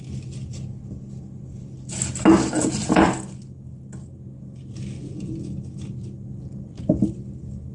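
A metal bowl knocks twice with a ringing clink about two and a half seconds in, then once more, softer, near the end as it is handled and set down among the dishes.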